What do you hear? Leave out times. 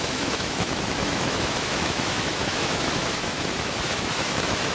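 Steady hiss with no distinct events: the noise floor of a home-video camcorder recording.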